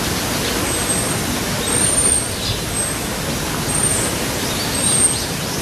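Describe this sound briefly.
Small birds chirping.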